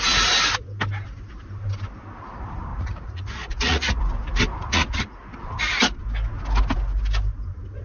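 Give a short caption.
Cordless drill-driver driving screws into a timber frame in short runs.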